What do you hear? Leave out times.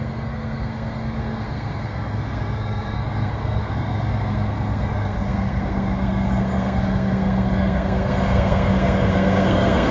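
Engine of a class 199.8 'Harzkamel' metre-gauge diesel-hydraulic locomotive running as it approaches with its train, growing steadily louder until it passes close by.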